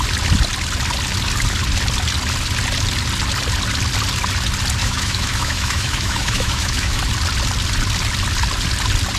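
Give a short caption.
Small cascade of water pouring steadily into sand, a continuous pouring and trickling.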